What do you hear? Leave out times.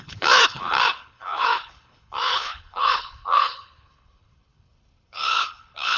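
Common ravens calling with loud, harsh caws, about ten calls in two bursts with a short pause between.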